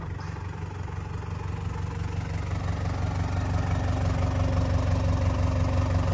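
Toyota 1KZ-TE 3.0-litre turbo diesel idling steadily, heard at the exhaust tailpipe. It gets louder from about one and a half seconds in as the sound comes closer to the pipe.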